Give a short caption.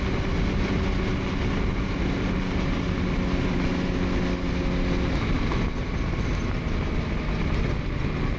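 Sport motorcycle engine running at highway speed under wind rush.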